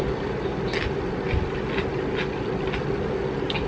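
Electric fan running with a steady hum and whir. A few faint crunches of someone chewing a mini pickle come through it.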